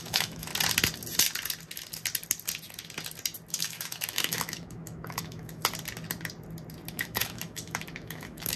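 Foil wrapper of a Pokémon TCG booster pack crinkling and crackling in irregular bursts as it is handled and pulled at, a pack that resists being torn open.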